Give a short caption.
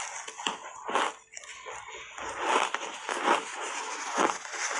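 Close-miked crunching of refrozen block ice coated in matcha powder being bitten and chewed: a dense, irregular run of sharp crunches.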